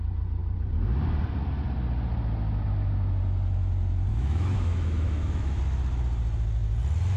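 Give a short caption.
Air-cooled, fuel-injected flat-four boxer engine of a 1979 Volkswagen Super Beetle idling steadily, with several short blips of the throttle.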